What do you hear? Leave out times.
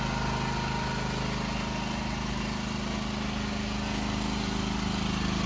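Hisaki LP6500B generator's 420cc single-cylinder four-stroke OHV engine running steadily just after starting.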